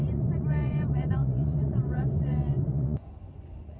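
Steady low drone of a moving vehicle heard from inside its cabin, with voices over it; it cuts off abruptly about three seconds in.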